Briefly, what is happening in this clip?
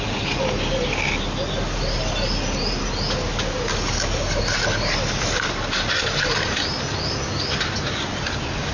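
A small bird singing faintly, a short phrase of four or five quick high notes repeated a few times.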